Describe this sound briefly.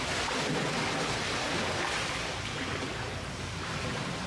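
Indoor swimming pool water: a steady rushing hiss of water lapping and splashing as a swimmer swims laps.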